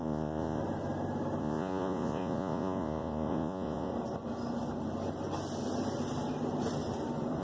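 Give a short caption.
City bus engine running with road noise, heard from inside the passenger cabin while the bus drives: a steady low engine hum under a constant rumble.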